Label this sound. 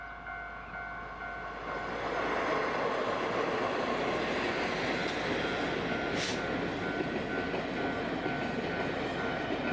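freight train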